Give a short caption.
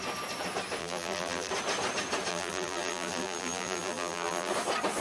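Narrow-gauge train rolling past close by: a loud rush of running noise with a fast clatter of wheels over the rail joints.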